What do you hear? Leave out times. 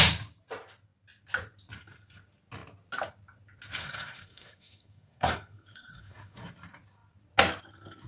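Pieces of ice handled and dropped into a glass jug of lemon sharbat.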